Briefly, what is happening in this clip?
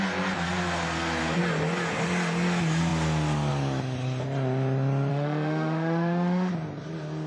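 Rally car engines revving hard, the pitch climbing and dropping again and again with gear changes and lifts as a car approaches and slides past.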